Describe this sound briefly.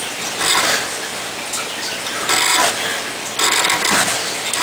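A sharp hand carving gouge being pushed through wood, paring off thin curled shavings.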